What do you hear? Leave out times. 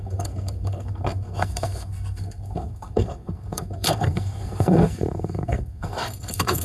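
Irregular plastic clicks, knocks and rattles of hands working at the relays in a Volkswagen Golf Mk5's relay carrier under the steering column, over a steady low hum.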